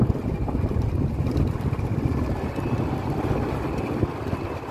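Wind buffeting the microphone on a moving motorcycle, a loud steady rumble, with the motorcycle running underneath it.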